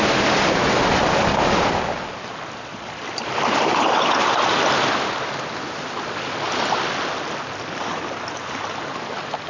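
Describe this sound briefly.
Sea waves breaking and washing ashore.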